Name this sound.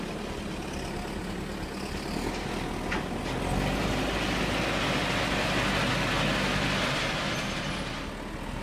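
backhoe loader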